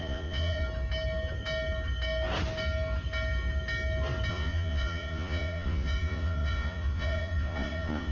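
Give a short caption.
Norfolk & Western J-class 4-8-4 steam locomotive No. 611 running slowly, with an even, regular beat over a low rumble and a constant steady tone, slowly fading.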